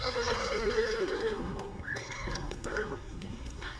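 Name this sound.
horse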